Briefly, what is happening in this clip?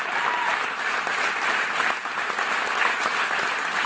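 Audience applauding steadily.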